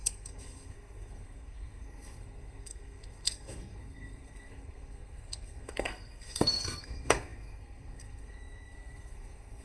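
Scattered metal clicks and clinks from handling an aluminium camera disassembly jig and endoscopy camera-head parts, with a quick cluster of knocks a little past the middle and a single click near the end, over a steady low hum.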